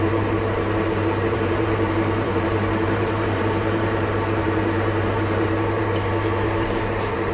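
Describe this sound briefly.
Manual metal lathe running with a large disc turning in the chuck while the tool takes a cut: a steady machine hum with a constant low tone.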